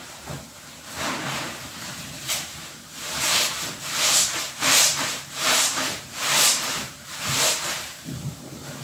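A large sponge full of dish-soap suds squeezed over and over in both hands: a wet, hissing squelch of foam and water with each squeeze, about one a second, starting about half a second in.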